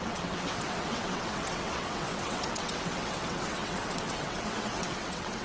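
Steady rain falling, with scattered single drops ticking through the hiss.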